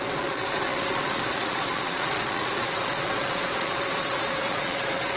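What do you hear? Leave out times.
Ship's engine-room machinery running.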